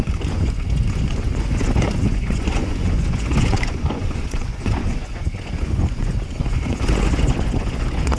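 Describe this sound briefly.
Mountain bike descending a dirt forest trail at speed: wind buffeting the microphone over the steady rumble of tyres on dirt, with frequent knocks and rattles as the bike runs over roots and bumps.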